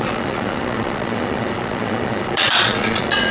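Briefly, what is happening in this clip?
Metal kitchen utensils clattering and scraping against dishes and bowls during food preparation, with ringing clinks.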